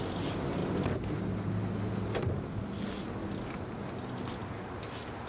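BMX bikes rolling over the concrete and ramps of a skatepark, tyres and frames rattling, with two sharp knocks about a second and a half apart as they hit ramp edges. Steady road traffic rumbles underneath.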